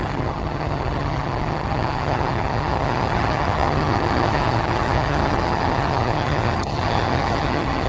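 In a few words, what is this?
diesel train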